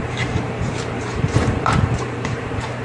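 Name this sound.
spoon stirring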